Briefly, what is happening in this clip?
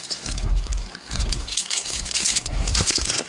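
Boots crunching through deep snow, with a steel log chain clinking and rattling as it is handled and carried.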